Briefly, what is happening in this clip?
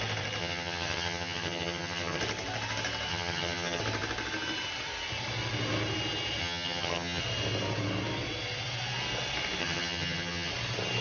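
Electric hand mixer running, its beaters whirring through cake batter in a stainless steel bowl.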